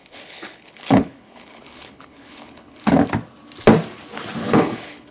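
Plastic packaging crinkling as a FiTech Go Street cast-aluminium EFI throttle body is handled, with about four short thumps as the heavy unit is moved and set down.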